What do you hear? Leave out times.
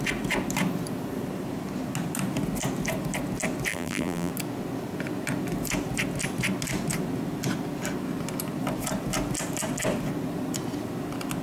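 Bursts of small sharp clicks and ticks from a precision screwdriver working the tiny screws on the plastic back housing of a Xiaomi Redmi 2 phone, over a steady low hum.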